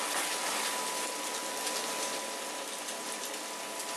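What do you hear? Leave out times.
A pollock fillet and melting butter sizzling in a hot frying pan.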